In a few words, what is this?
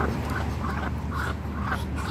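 duck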